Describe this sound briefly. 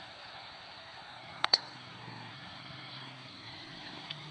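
Croquet mallet striking a ball in a croquet stroke, with the two balls set in contact.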